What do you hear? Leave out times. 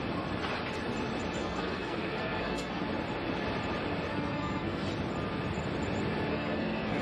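Rolls-Royce Trent 900 jet engines of an Airbus A380 on the runway roll: a loud, steady rush of engine noise with a faint whine in it.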